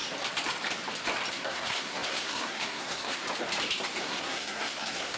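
Golf-ball-sized hail falling hard with rain: a loud, dense clatter of hailstones hitting the concrete patio, the patio furniture and the ground.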